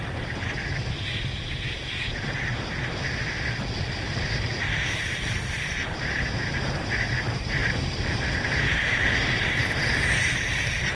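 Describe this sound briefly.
Water rushing and spraying under a water ski towed at speed behind a boat, with wind buffeting the microphone. A steady, loud rush with a low rumble and a hiss that swells and eases as the ski cuts across the wake.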